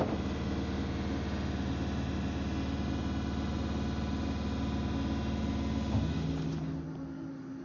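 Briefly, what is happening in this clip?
Inside a Class 317 electric multiple unit.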